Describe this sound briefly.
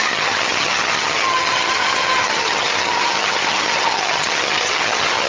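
Heavy rain pouring steadily onto a flooded paved courtyard, a constant hiss of drops splashing into standing water.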